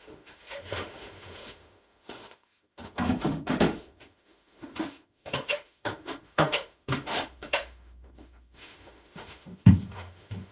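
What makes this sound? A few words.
trowel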